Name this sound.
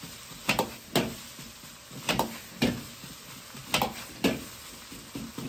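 wok ladle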